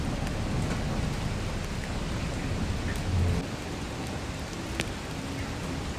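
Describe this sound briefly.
Steady rain falling at night, with scattered sharp ticks of single drops striking nearby surfaces.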